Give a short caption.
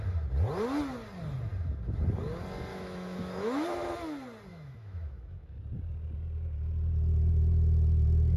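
Suzuki Hayabusa inline-four running through aftermarket slip-on exhausts, idling and being blipped. There are three throttle blips, the last held briefly at higher revs.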